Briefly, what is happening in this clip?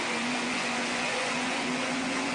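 Dodge Viper V10 with side-exit exhaust pipes making a dyno pull on the rollers. It runs loud under load.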